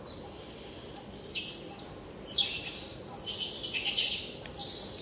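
A run of shrill, high-pitched animal calls, four or five squealing bursts with short falling glides, starting about a second in.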